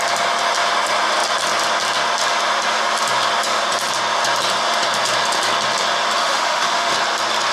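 Mini electric hot-air popcorn machine running: its blower makes a steady hiss, with frequent sharp pops as kernels burst.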